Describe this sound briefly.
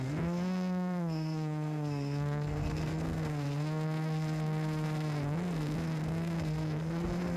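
Quadcopter's four A2212 1000Kv brushless motors driving 10x4.5 propellers, heard from a camera fixed directly to the frame: a loud, continuous prop hum whose pitch rises and falls as the motors change speed in flight.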